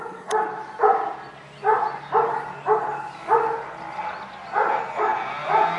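Rottweiler giving a rapid string of about a dozen short, pitched barks, roughly two a second.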